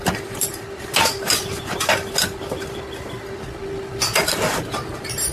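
Short square steel tubes clacking against each other and against a steel workbench as they are slid and shifted by hand: a series of sharp knocks in small clusters, over a faint steady hum.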